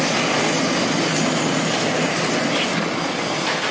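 Butane kitchen torch on a gas canister burning with a steady hissing rush as its flame sears the mayonnaise topping on scallops in the half shell, easing slightly toward the end.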